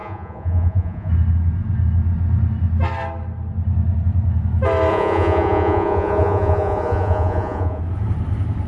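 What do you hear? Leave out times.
Union Pacific EMD SD70ACe lead locomotive sounding its air horn in the long-long-short-long pattern used at grade crossings: two long blasts, a short one and a final long one, the last the loudest. Under it.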